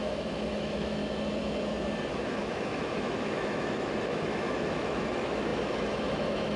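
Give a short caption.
Jet airliner engines running steadily with a low hum, the sound slowly growing louder.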